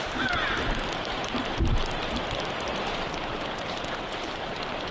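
Steady rush of running water, with a single bird call about half a second in and a low thump about two seconds in.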